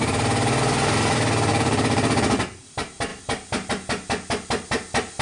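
Hydraulic pump running steadily with a hiss and low hum. About two and a half seconds in it switches to a quick, regular clicking, about four a second and slowing a little, as pressure builds in the rig loading a 5/8 inch bolt.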